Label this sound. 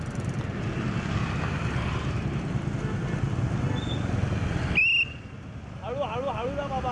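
whistle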